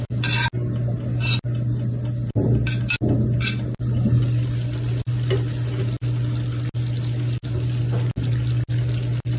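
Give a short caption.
Kitchen utensils clinking and knocking against a metal cooking pot as cooked apple pieces are lifted out with tongs: scattered short clanks.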